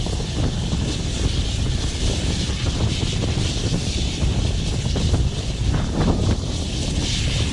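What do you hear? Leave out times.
Wind buffeting the microphone over the steady running rumble of the GWR Manor-class 4-6-0 steam locomotive 7828 Odney Manor, heard from on top of its tender while under way.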